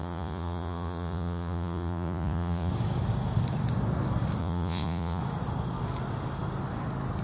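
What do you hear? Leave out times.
Steady drone of insects, with a low rumble and a few faint rustles and clicks as someone walks through tall weeds.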